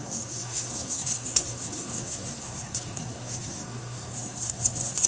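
Coarse salt sprinkled from a little height onto fish fillets laid on plastic wrap: a dense, fine crackle of grains landing on the wrap and the fish. A low steady hum sits underneath.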